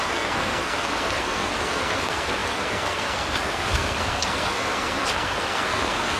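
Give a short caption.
Mountain river rushing over stones, a steady rush of water.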